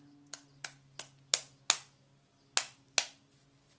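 A tarot deck being shuffled by hand, the cards giving about eight sharp clicks at uneven spacing over a steady low hum.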